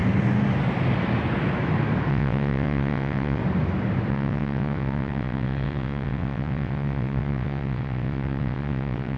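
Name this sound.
vehicle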